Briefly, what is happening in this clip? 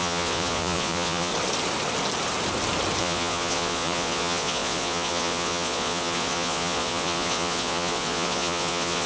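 Heavy rain falling steadily, a dense even hiss of drops on water and leaves.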